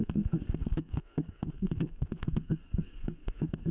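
Small motorcycle running while it rides over a bumpy dirt path, with a dense, irregular clatter of knocks and rattles over a low engine rumble.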